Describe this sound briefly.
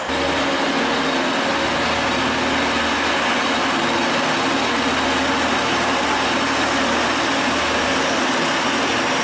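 TransPennine Express diesel multiple units running through the station. First a unit rumbles along the platform with wheel-on-rail noise.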